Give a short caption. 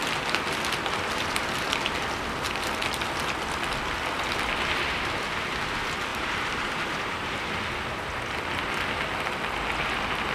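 Soft, steady rain falling, with scattered drop ticks.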